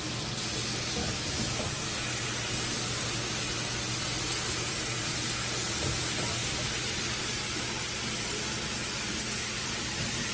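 Bacon frying in a pan, a steady sizzle and crackle of hot fat, with the kitchen vent fan's low hum underneath.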